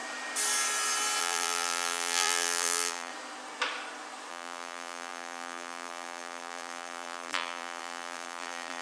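Thickness planer running with a steady hum, with a board feeding through its cutterhead for a couple of seconds near the start, louder and rougher while it cuts. Two sharp knocks follow, about four seconds in and again near the end, and the next pass starts cutting just at the close.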